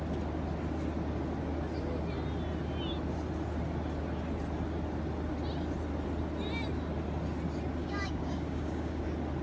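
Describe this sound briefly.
Steady low drone of an airliner cabin: engine and air noise at an even level throughout. Over it, a toddler's short high-pitched squeals rise and fall several times.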